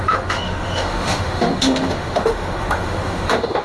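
A few sharp metal clanks and knocks as a steel wok and ladle are handled on a restaurant stove, over a steady low hum of kitchen burners and extraction.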